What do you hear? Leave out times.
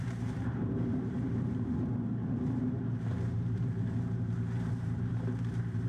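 Industrial vacuum truck running steadily: the even, low drone of its engine and vacuum pump pulling waste water and sludge out of the tank through the hose.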